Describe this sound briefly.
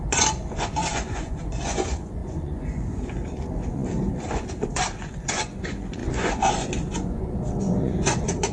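Steel brick trowel scraping and spreading mortar and tapping clay bricks into the mortar bed, a scattered run of short scrapes and knocks.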